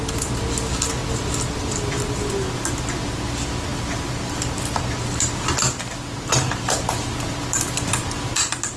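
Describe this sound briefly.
Small metal camera parts and tweezers clicking and tapping against a Kodak Retina Reflex IV body as the rewind knob is fitted.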